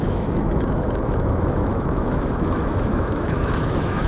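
Steady, low rumbling outdoor noise with no distinct events.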